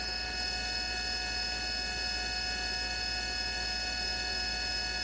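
Fadal VMC 8030 HT's CAT 50 spindle running steadily at 4,000 RPM during a spindle speed run-up test: a steady whine of several high tones over a low hum.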